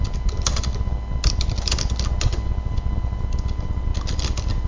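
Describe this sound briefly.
Computer keyboard typing: irregular runs of keystrokes with short pauses between them, over a steady low hum.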